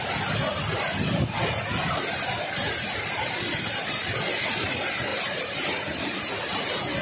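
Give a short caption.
Waterfall pouring down as a curtain of water, heard from behind the falls: a steady rush of falling water splashing into the pool below.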